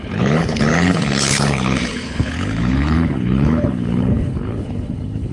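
Off-road buggy's engine revving hard under load in several rising and falling surges as it climbs out of a dirt pit.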